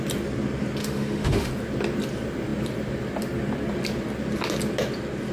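Scattered small clicks and crinkles of hands handling a paper napkin and a plastic water bottle, with a dull thump about a second in and two sharper ticks near the end. A steady low hum runs underneath.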